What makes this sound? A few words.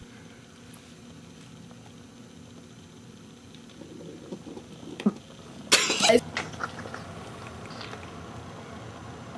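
voice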